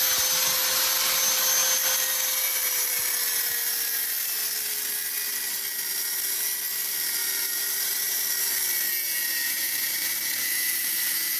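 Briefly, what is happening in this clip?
Electric angle grinder with a cutting disc cutting into a metal car wheel hub: a steady motor whine over the hiss of the disc grinding through metal. The motor note sinks as the disc bogs down in the cut.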